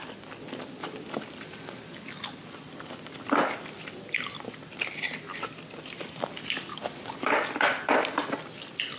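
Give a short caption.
Close-miked mouth sounds of a woman chewing an oyster: scattered soft wet smacks and clicks.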